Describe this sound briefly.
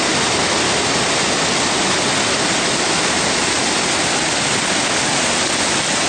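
Waterfall rushing down a rocky cascade: a loud, steady hiss of falling water.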